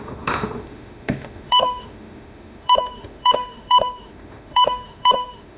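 Key-press beeps from a Midland weather alert radio as its alarm clock is set: about seven short, high beeps at uneven intervals, each with a faint click of the button.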